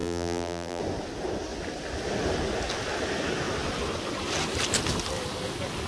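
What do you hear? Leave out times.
Ocean waves breaking and washing over a cobble beach.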